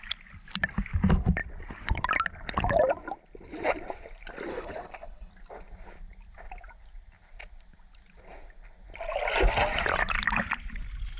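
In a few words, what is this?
water splashing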